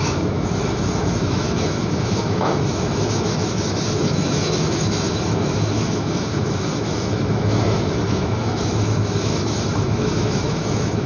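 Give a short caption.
Steel wool rubbing back and forth along an oiled shotgun barrel, faint and scratchy, scrubbing off light surface rust.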